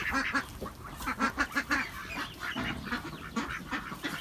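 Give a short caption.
Farm poultry calling over and over, a steady chorus of honk- and quack-like calls.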